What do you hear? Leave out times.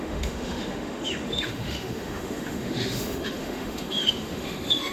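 Outdoor ambience: a steady low rumble with scattered light clicks and scrapes of plastic cutlery against a foam noodle bowl.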